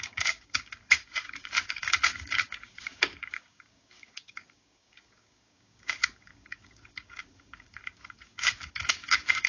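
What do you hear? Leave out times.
Plastic 2x2 Rubik's cube being turned by hand: rapid clicking and clacking of its layers in bursts, with brief pauses between runs of turns.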